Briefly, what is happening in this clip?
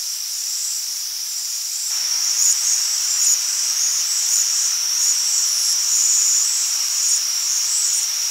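Crickets and other night insects trilling in a continuous chorus.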